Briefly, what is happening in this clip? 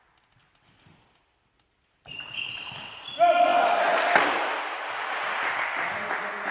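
Table tennis ball strikes and bounces, short sharp clicks with a ringing ping.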